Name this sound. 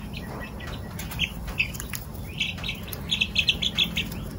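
chick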